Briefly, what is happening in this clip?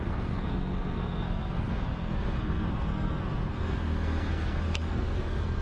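Motorcycle riding at road speed, its engine running steadily under heavy wind noise on a helmet-mounted action camera's built-in microphone.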